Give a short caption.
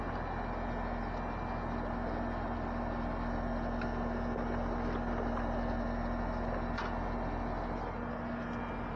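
Outdoor central air-conditioner condenser unit running: a steady fan rush with a constant compressor hum.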